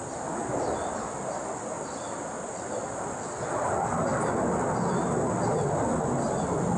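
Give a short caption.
A distant leaf blower running.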